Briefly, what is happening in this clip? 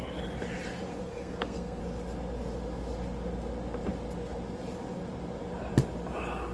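Room tone of a small room.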